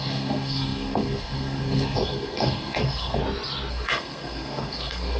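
Chicken pieces cooking in a pan of foaming, bubbling liquid, with scattered sharp pops and clicks, the loudest about three and a half seconds in, over a low steady hum.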